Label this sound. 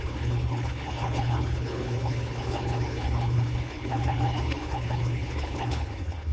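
metal lathe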